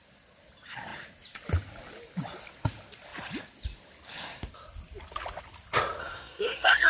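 Pond water splashing and sloshing in irregular bursts as people swim and wade. A brief high warbling sound comes near the end.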